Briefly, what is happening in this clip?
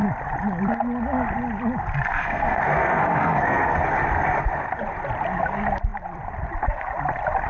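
Swimming-pool water heard underwater through a GoPro's waterproof housing: a muffled, steady churning and gurgling of water stirred by people moving nearby, with small knocks throughout.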